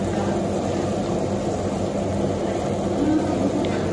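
Sliced fennel and orange pieces frying in a pan while being stirred with a metal spoon, a steady sizzle over a low, even kitchen hum.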